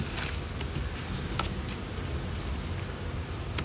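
A few faint knocks and clicks as wooden beehive boxes are gripped and shifted, over a steady low outdoor rumble.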